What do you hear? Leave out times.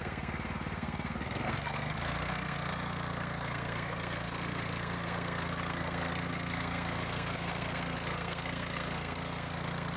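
WEIMA WM500 two-wheel walking tractor's engine running steadily under load while pulling a plough through clay soil.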